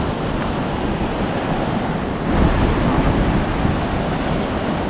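Ocean surf breaking on a reef, with wind buffeting the microphone: a steady rushing noise, heaviest in the low end, that swells a little about two and a half seconds in.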